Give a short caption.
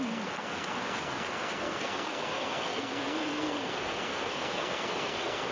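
Steady rush of a shallow river flowing over rocks and a small cascade. A few brief low hums from a person eating rise over it.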